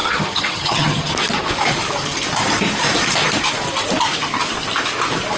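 Greyhound puppies chewing and gnawing pieces of raw meat: an irregular run of wet smacks and quick clicks.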